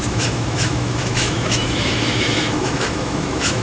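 Black felt-tip marker drawing on paper: a series of faint, short strokes.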